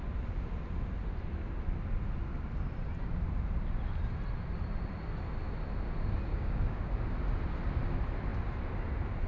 中山美術公園, Taipei City - Walking through the park
Walking through the park, Environmental sounds, Traffic Sound, Tourist, Clammy cloudy, Binaural recordings, Zoom H4n+ Soundman OKM II
10 February 2014, 15:51